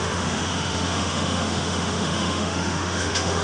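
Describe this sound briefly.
Sunflower combine harvester running steadily, its engine giving a low hum under a dense mechanical din as threshed sunflower seeds pour into the grain tank around the turning auger.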